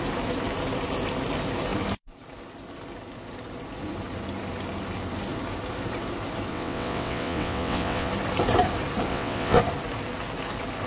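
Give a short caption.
Pork and bottle gourd broth simmering in a wok, bubbling steadily.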